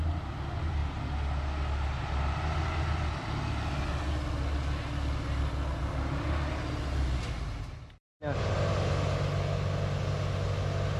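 Kubota DC93 combine harvester's diesel engine running hard with a deep, steady rumble as the crawler tracks pull the machine up the ramps after its header dug in at the bridge. The sound cuts out abruptly about seven and a half seconds in and resumes at once, a little steadier.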